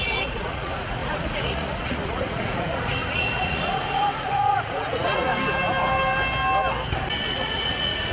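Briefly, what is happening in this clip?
Noisy street crowd din.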